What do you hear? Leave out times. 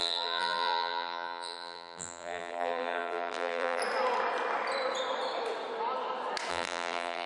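Basketball bouncing on a hardwood court in a large, echoing sports hall, mixed with voices calling out.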